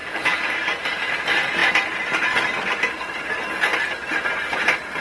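Horse-drawn wooden road grader rattling and scraping along a gravel road: a dense, irregular clatter of small clicks.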